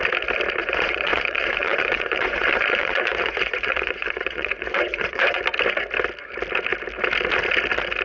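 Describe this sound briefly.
Mountain bike rolling fast down a dirt and gravel forest trail, heard from the rider's camera: a steady rush of tyre and wind noise with frequent small clicks and rattling knocks as the bike goes over the rough surface.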